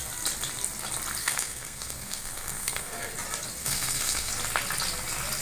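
Chopped garlic sizzling in hot mustard oil with cumin seeds in a steel kadhai, with occasional clicks and scrapes of a flat steel spatula stirring it. The sizzle grows a little louder about three and a half seconds in.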